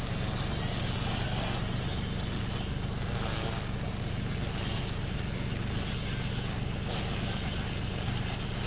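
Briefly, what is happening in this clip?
Mahindra 1626 compact tractor's three-cylinder diesel engine running steadily at work.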